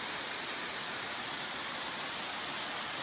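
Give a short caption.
Water pouring over a small concrete dam's spillway and churning into white water below.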